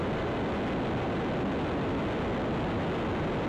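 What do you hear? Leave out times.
Airflow and the electric motor and propeller of a Radjet 800 RC plane in flight, heard through its onboard camera's microphone: a steady, heavily distorted noise at the very top of the recording level, with a faint steady whine in it.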